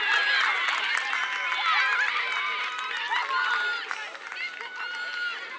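Many voices shouting and cheering in celebration of a goal, overlapping high-pitched shouts, loudest at first and easing off over the seconds.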